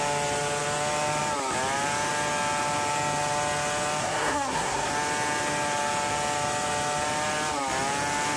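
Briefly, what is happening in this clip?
Stihl 070 two-stroke chainsaw ripping lengthwise along a log at high revs.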